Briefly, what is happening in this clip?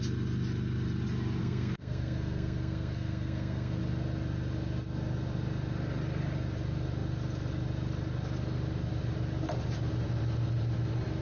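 A motor or engine running steadily, a low even drone, with scattered light clicks over it.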